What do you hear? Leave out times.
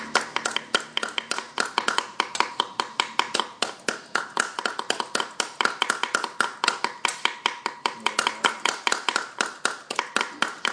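Knives chopping on wooden cutting boards: a kitchen knife mincing red chilies and a cleaver cutting raw pork.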